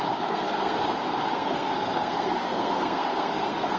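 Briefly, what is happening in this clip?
Powerful turbulent whitewater rushing, a steady unbroken noise with no let-up.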